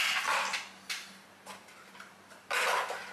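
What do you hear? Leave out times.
Handling noise from an Apple Thunderbolt 3 cable being worked free of its white packaging tray: irregular clicks, scrapes and rustles as the connectors are pried out of their clips.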